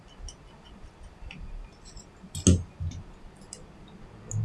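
Small, sharp clicks and taps from a precision screwdriver and tiny parts being handled on an opened iPhone XS. One louder click with a knock comes about two and a half seconds in, and a soft thump comes near the end.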